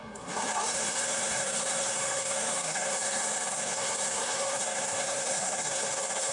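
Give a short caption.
Servo-driven 4th-axis spindle on a CNC mini mill running at speed while a fixed drill spot- and peck-drills a through hole in the spinning aluminium part: a steady machine whine made of several tones at once.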